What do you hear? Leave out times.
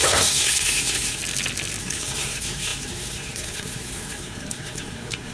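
Sizzling from a hot pan.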